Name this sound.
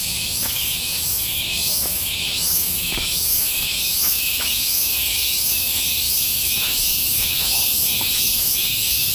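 insects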